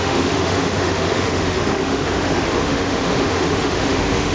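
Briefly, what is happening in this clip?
Passenger ferry under way: its engine drones steadily beneath the rush of water from the hull and wake. The sound holds at one even level throughout.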